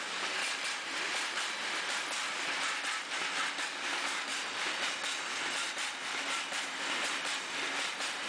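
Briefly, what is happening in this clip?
Freight train of covered hopper wagons rolling past close by, with a steady clickety-clack of wheels over rail joints throughout.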